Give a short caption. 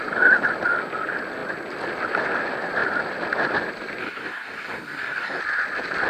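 A mountain bike rattling down a gravel trail, with tyre and wind noise and scattered clacks over bumps.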